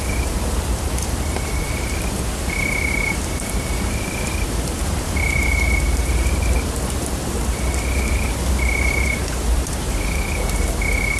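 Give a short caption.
Night campsite ambience.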